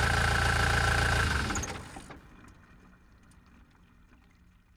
Sound effects > Vehicles
Ford 115 T350 - Engine from front under
115, Single-mic-mono, Ford-Transit, T350, August, Tascam, France, A2WS, SM57, Ford, Van, Old, 2003, FR-AV2, 2025, Vehicle, 2003-model, Mono